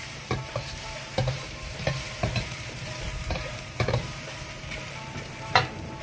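Diced vegetables sizzling in oil in a stainless steel wok while a metal ladle stirs them, the ladle scraping and clinking against the pan every half second or so. One louder clink comes near the end.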